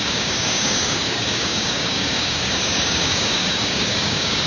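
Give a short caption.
Steady, even rushing background noise with no distinct events: outdoor city and wind ambience picked up by an open-air webcam microphone.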